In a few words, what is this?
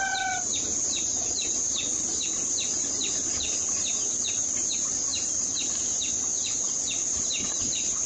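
rooster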